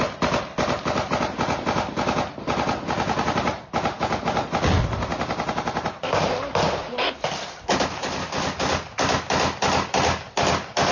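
Sustained automatic rifle fire: rapid strings of shots, one burst after another with only brief gaps, the bursts more broken up in the second half.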